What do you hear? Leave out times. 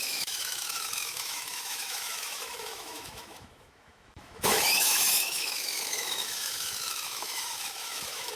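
A thickness planer runs steadily.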